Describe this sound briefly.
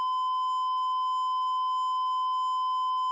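Loud, steady test-tone beep of the kind played with a television colour-bar test pattern.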